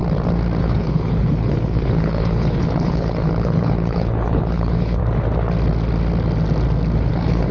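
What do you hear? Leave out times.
Helicopter turbine engines and rotor running steadily close by, a loud unbroken aircraft drone with a strong low hum and rushing wind.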